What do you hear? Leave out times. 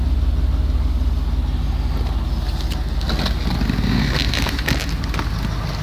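1990 Cadillac Allante's 4.5-litre V8 idling steadily.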